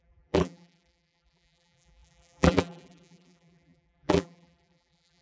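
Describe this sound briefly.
Multi-shot consumer firework cake (Red Apple "Wasabi") firing: about ten sharp bangs at uneven intervals, some coming in quick pairs, each trailing off with a short rumble.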